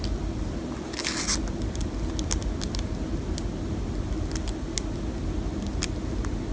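A clear plastic sleeve being picked up and handled: a short crinkling rustle about a second in, then scattered small clicks and ticks over a low room hum.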